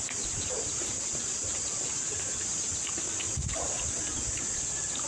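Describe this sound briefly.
Close-up chewing and crunching of banana chips and crackers eaten with rice, in many scattered short crisp clicks. Under it, a steady high-pitched insect drone.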